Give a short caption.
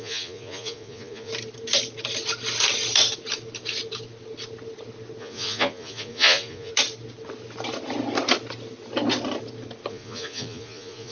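Wooden jig parts and a wooden crosscut fence being handled and set down on a perforated worktop.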